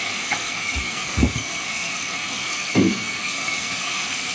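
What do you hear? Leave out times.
Large vertical band saw running and cutting through a gnarled chunk of wood: a steady high whine under a hiss that swells in bursts as the blade bites.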